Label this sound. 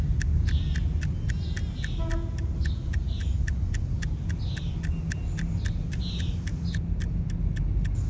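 alarm clock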